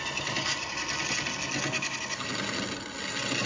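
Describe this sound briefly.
Hand-held turning chisel cutting a spinning length of bamboo on a wood lathe, throwing shavings: a fast, rhythmic rasping chatter of the tool against the bamboo that swells and eases as the cut goes on.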